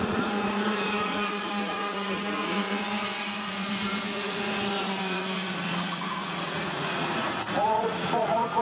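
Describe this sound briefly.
Several Yamaha cadet-class racing karts with small two-stroke engines running together at a steady, nearly unchanging pitch.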